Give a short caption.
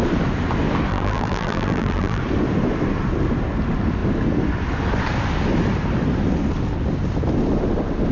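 Steady wind rumble on the microphone of a camera carried on a moving bicycle, from the rider's own speed through the air.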